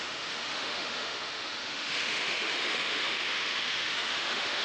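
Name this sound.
ocean waves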